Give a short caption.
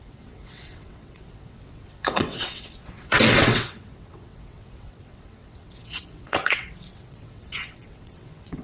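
Small plastic containers handled close up: lids clicking off, and glitter and foam beads shaken and tapped out onto slime.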